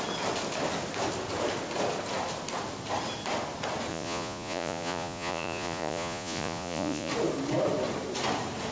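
Hoofbeats of a Thoroughbred horse moving under saddle on the footing of an indoor arena, a steady run of strides.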